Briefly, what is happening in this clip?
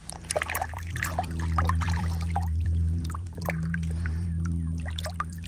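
Water splashing and trickling in irregular bursts as a hand works around a large catfish held in shallow water.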